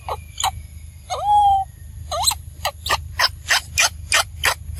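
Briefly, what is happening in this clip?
A young macaque sucking and smacking on its fingers.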